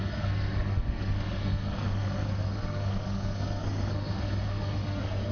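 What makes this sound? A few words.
jet engine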